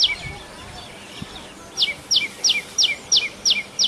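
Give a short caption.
Common tailorbird calling loudly.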